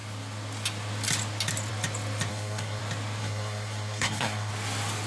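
Electric fan oven's convection fan running with a steady hum and whir while the door is open, with a few sharp clicks and knocks of the metal baking tray being pulled out on the oven rack, twice close together near the end.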